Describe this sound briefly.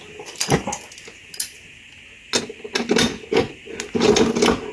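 Quick, irregular light clicking and rattling as a Lincoln Town Car door striker bolt, fitted with a new bushing, is worked and threaded into the door pillar by hand.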